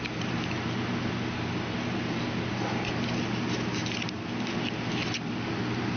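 A steady mechanical hum, with a hiss over it. Scattered soft clicks and rustles come about half a second in and again from about three and a half to five and a half seconds in, as a Pomeranian puppy mouths and paws a plush toy on a fleece blanket.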